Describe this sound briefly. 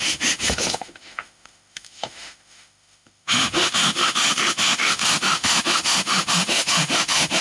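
Hand saw cutting through green bamboo poles.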